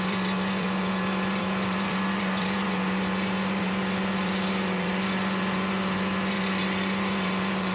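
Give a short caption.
Engine of heavy paving machinery running steadily, a constant drone with a strong low hum that holds the same pitch throughout.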